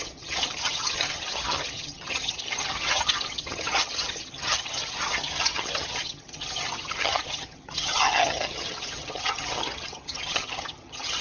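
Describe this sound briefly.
Wooden spoon stirring fettuccine and chicken through thick, creamy Alfredo sauce and softened cream cheese in a pan: irregular wet, sticky squelching.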